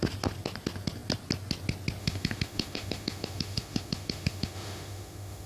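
A fast, even run of about thirty sharp clicks, roughly six a second and quickening slightly, that stops about four and a half seconds in; the sound then cuts out entirely.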